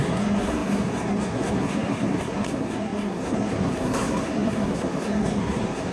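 Laser marking machine with a rotary attachment running while it marks a bearing ring: a steady hum with a faint rapid ticking, and two sharp clicks, about one second and two and a half seconds in.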